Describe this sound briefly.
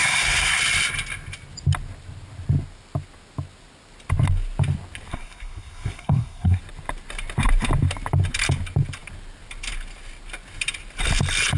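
Honda TRX250R ATV's 250cc two-stroke single-cylinder engine revving up and down while riding.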